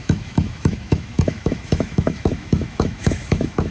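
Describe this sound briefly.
Butt of a knife handle pounding coarse salt and chili in a ceramic bowl.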